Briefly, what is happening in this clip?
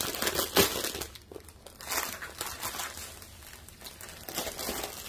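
Clear plastic packaging crinkling in irregular bursts as hands handle and open it. It is a bag holding strips of small packets of diamond-painting drills.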